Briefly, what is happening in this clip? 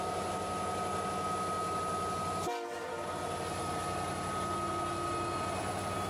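A CN SD70M-2 diesel locomotive sounds its Nathan K5LLA five-chime air horn as it approaches and passes.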